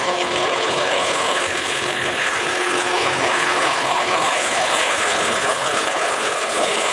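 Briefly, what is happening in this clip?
Mini modified pulling tractor's supercharged engine running flat out under load, a dense, steady howl whose pitch sags slowly as it drags the sled.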